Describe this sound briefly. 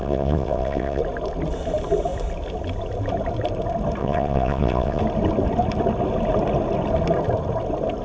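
Underwater sound picked up by a camera on a coral reef.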